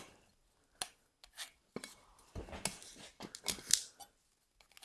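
Pencil drawing lines across the end of a walnut block along a metal center-finding square: a series of short scratchy strokes with light clicks of the square against the wood.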